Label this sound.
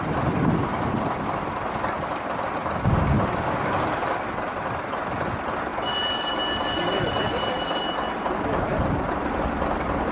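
steam train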